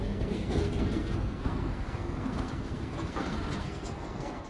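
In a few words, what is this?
engine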